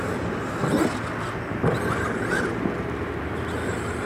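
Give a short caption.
Radio-controlled monster truck running and sliding on a dirt track, with a steady drive and tyre noise.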